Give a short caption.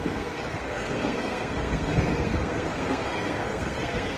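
Freight train rolling past, its wheels clicking over rail joints in a steady rumble that swells louder and softer several times.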